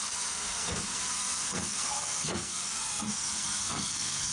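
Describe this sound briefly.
Steam tank locomotive pulling away with its train.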